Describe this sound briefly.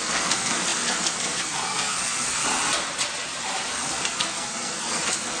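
Double-wire chain link fence machine running and weaving wire mesh.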